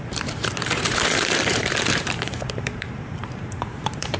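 A treat bag crinkling and rustling, loudest about a second in, with a few light clicks scattered through.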